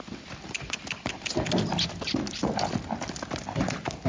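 Hooves of an Arabian-Saddlebred cross mare trotting on gravel under a rider: a quick, uneven run of sharp clops.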